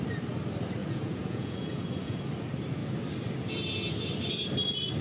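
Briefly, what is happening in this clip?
Road traffic of a congested city street heard from a moving scooter: a steady rumble of motorbike and scooter engines and tyre noise.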